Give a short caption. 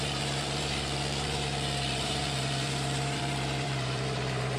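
Sonalika DI-750 III tractor's diesel engine running steadily and loudly under load as it pulls a harrow.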